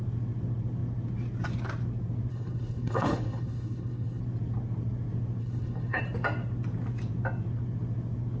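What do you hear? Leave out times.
Glass bottles being handled and set down on a hard bench: a handful of separate clinks and knocks, spread out, over a steady low hum.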